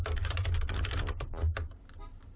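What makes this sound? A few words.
keyboard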